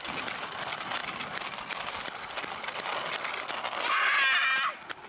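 Small children's bikes rolling and rattling over asphalt, a steady noisy clatter with many small clicks. About four seconds in comes a loud high-pitched squeal lasting nearly a second.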